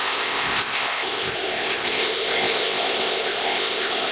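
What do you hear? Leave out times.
Electric hand mixer running steadily, its beaters whirring in a cream mixture in an enamel pot.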